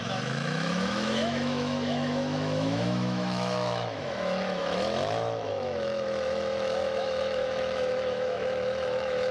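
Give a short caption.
Rock bouncer buggy engine revving hard as it climbs a steep dirt hill, the pitch surging up and dropping back again and again.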